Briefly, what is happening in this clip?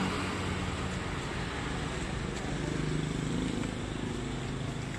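Street traffic, with engines running and passing, heard as a steady background.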